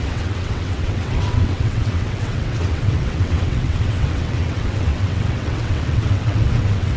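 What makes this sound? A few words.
rain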